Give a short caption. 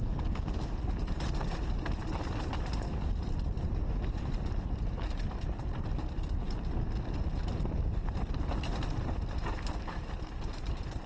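Heavy wind buffeting on the microphone as a Trek Fuel EX 8 full-suspension mountain bike descends at speed, with continual rattles, chain slap and knocks from the bike and its tyres rolling over loose stones and rock.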